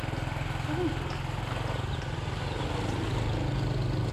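Motorcycle engine running steadily, its low firing pulses even throughout.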